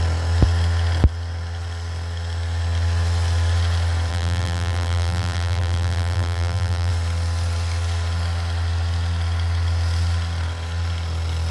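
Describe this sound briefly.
A small motor running with a steady low hum.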